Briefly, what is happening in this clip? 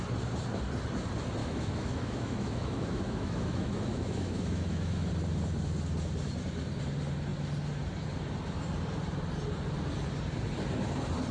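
Freight cars of a CN mixed freight train rolling past close by: a steady low rumble with the clatter of wheels on the rails.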